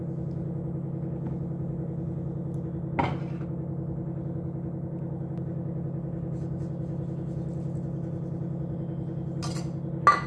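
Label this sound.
bowl and spoon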